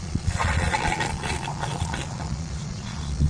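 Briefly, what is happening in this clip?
Aerosol can of engine conditioner sprayed through a nozzle tube into a spark-plug hole in short hisses.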